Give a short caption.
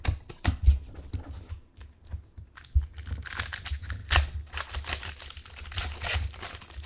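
Trading cards and their pack wrappers being handled by hand: card edges click as a stack of cards is flicked through.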